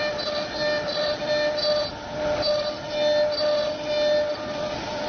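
CNC router spindle cutting wood, a steady whine with higher-pitched tones that come and go in short stretches as the bit works.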